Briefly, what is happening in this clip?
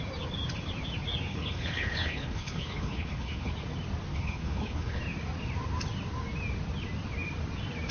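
Outdoor ambience: a steady low rumble with small birds chirping faintly and rapidly in the background, and a few light clicks.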